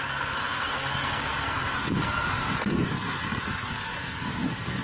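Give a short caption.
Farm tractor's diesel engine running steadily under load as it pushes soil with a blade, with a few low thumps.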